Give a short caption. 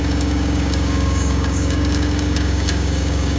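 A steady low machine hum with a constant drone, with a few faint clicks.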